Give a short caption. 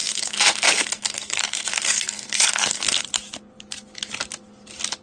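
A Panini Donruss basketball card pack's shiny plastic wrapper being torn open and crinkled in the hands.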